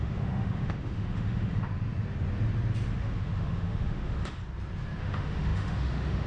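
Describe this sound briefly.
Steady rumble of street traffic, with a few short clinks and clatters of plates and serving spoons at the counter.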